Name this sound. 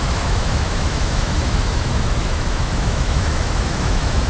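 wind and surf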